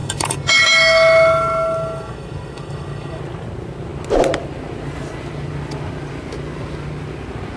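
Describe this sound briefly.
Metal ladle tapping and clinking against a glass bowl and an aluminium hotpot, scattered light taps with a few sharper clinks.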